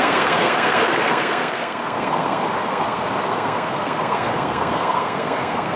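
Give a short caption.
Shallow mountain stream rushing steadily over rocks.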